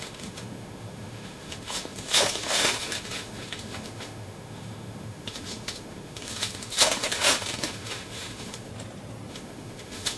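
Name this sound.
card pack wrapper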